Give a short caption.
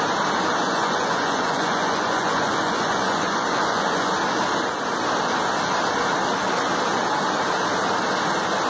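Floodwater torrent rushing down a narrow alley, a steady, unbroken rushing of fast muddy runoff from a heavy downpour.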